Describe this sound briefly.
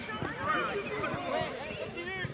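Children's voices calling and shouting in short, high-pitched bursts across a football pitch, over a low outdoor rumble.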